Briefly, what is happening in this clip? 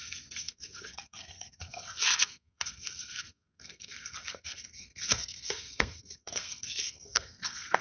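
Handling noise from a phone being moved about: irregular rubbing and scraping with clicks right on the microphone. The sound cuts out to silence a few times.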